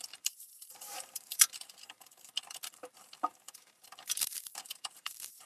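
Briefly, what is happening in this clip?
Handheld steam cleaner spraying steam: faint hissing and crackling spitting in short, irregular spurts with brief pauses between them.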